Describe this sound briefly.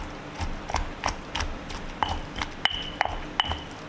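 Stone pestle pounding and grinding wet sambal of fried chilies, tomato, shrimp paste and palm sugar in a heavy stone mortar.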